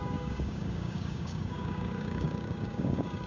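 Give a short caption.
Minibus taxi horns held down in long, steady hoots in a show of support.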